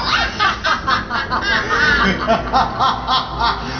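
Villainous witch cackling: a fast run of 'ha-ha' laughs, about four a second.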